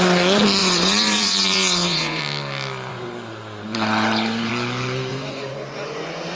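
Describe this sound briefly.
Small hatchback race car's engine revving hard through a cone slalom.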